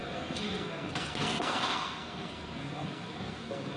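Gloved punches landing on a hanging heavy bag: a quick run of thuds just over a second in, the last one the loudest, as a combination finishing with a hard straight to the body.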